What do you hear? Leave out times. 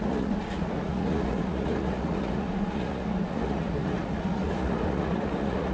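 Running noise inside a Meitetsu 3700 series electric commuter train car at about 75 km/h. It is a steady hum and rumble from the wheels and running gear, with occasional short clicks.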